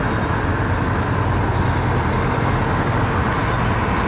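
Steady outdoor background noise at a railway level crossing, an even hum and hiss like distant road traffic, with no distinct event standing out.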